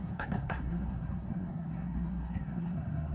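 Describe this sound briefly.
Steady low rumble that swells and fades slowly.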